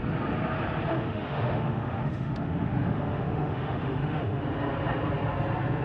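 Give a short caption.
Embraer 175 regional jet touching down and rolling out on the runway.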